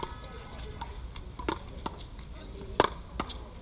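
Paddleball rally: solid paddles smacking the rubber ball and the ball striking the concrete wall, several sharp smacks with the loudest about three seconds in.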